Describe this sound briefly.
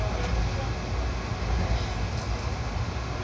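Passenger train running through a station without stopping, heard from inside the coach: a steady rumble of wheels on rail.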